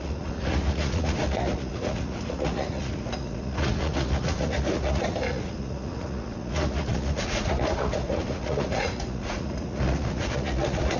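A knife sawing through a crusty baguette on a wooden countertop: rasping, crackling strokes as the blade cuts the crust, with clicks as it meets the wood and a short pause about halfway.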